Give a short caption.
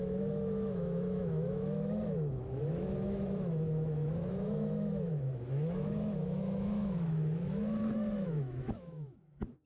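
Armattan Rooster FPV quadcopter's brushless motors and propellers whining, the pitch rising and falling over and over with throttle changes in flight.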